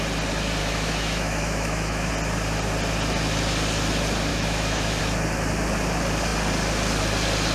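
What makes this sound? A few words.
truck engine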